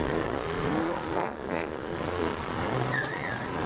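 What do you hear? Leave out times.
Cadillac V-series performance cars accelerating hard one after another, their engines revving up and down through the gears as they pass.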